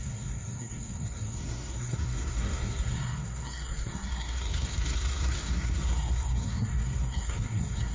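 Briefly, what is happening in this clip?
Diesel switcher locomotive engine idling with a steady low hum.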